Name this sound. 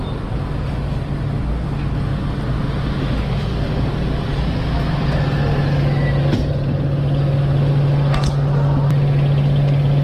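machine hum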